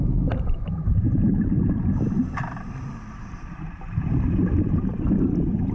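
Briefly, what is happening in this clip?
Muffled underwater sound picked up by a submerged camera.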